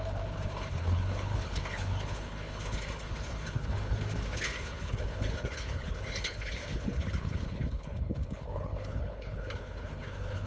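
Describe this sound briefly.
John Deere 6330 tractor engine running steadily while pulling a field cultivator through the soil, with scattered rattles and clatter from the implement.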